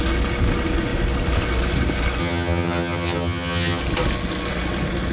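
Boat engine idling steadily, a low continuous hum. Two brief sharp sounds about a second apart come in the second half.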